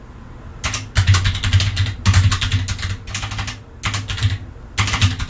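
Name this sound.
keyboard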